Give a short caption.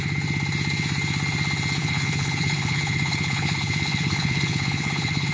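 A 38 HP diesel-powered floor saw running steadily under load as its diamond blade cuts wet concrete. The engine runs without a break, with a steady high whine over it.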